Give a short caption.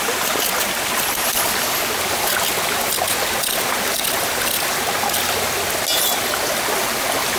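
Steady rush of a nearby stream, with scattered light scrapes and taps of a knife scraping coconut fat out of the shell.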